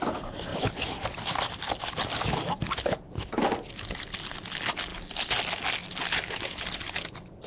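Trading-card packaging being torn open and the cards handled: a dense run of crinkling, tearing and scraping that dies down about a second before the end.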